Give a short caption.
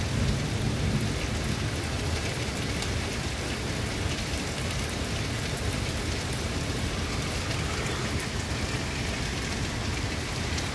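Heavy rain falling steadily through trees.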